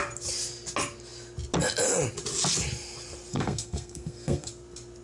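Kitchen knife cutting an onion on a wooden cutting board: irregular sharp knocks of the blade hitting the board, about once a second, with rustling as the onion is handled.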